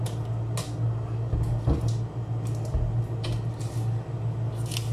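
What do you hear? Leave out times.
Hands squeezing and mixing raw chicken wings in marinade in a plastic basin: wet squishing, with scattered knocks and clinks of bottles against the basin, over a steady low hum.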